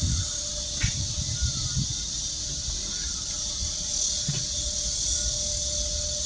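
Outdoor ambience: a steady high hiss with uneven low rumble from wind on the microphone, a few faint short squeaks and a single click about half a second in.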